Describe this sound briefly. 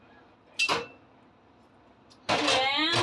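A young child's voice.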